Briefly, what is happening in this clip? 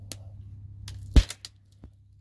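Dry hazel branches cracking and snapping as they are broken up by hand for firewood: a series of sharp cracks.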